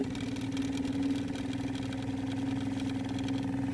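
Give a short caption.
Small Yamaha outboard motor running steadily, pushing a small boat along.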